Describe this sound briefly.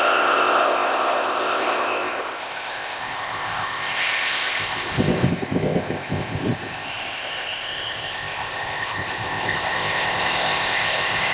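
Airliner jet engines running as aircraft roll along the runway, in cut-together clips. First a narrowbody Airbus with a whine of steady engine tones over a roar.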